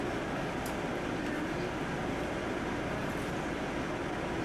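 A PATH rapid-transit train running at speed, heard from inside the car: a steady rumble of wheels on rail with an even low hum.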